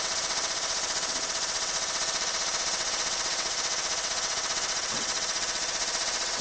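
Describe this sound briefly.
Front-loading washing machine running on a spin with a large rock loose in its drum, the rock hammering rapidly against the drum in a continuous, loud clattering racket that is wrecking the machine.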